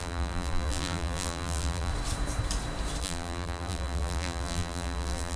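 Dachshund puppies scrabbling about on newspaper: scattered light rustles and crinkles of paper under their paws, over a faint steady hum.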